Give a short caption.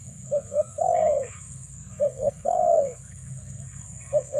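Spotted dove cooing.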